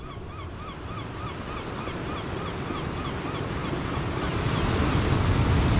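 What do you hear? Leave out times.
Ocean surf washing steadily.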